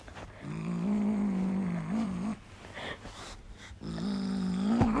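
A cat making long, low yowls, two in a row, each about two seconds with a wavering pitch, a second and a half apart. A short knock sounds during the second yowl.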